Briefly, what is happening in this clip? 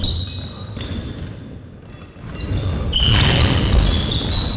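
Badminton play echoing in a sports hall.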